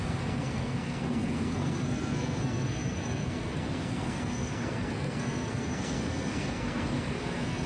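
Steady street traffic noise from a busy city road, with the low, even hum of vehicle engines running.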